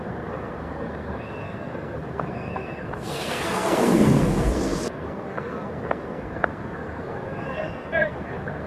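Broadcast transition whoosh: about three seconds in, a loud rushing sweep falls in pitch for under two seconds and cuts off suddenly as the on-screen graphic comes in. Under it runs faint stadium ambience with distant voices.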